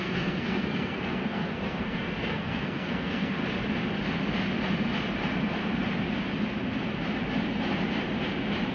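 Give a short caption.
Freight train of covered hoppers and boxcars rolling on the rails, a steady rumble with wheel clatter.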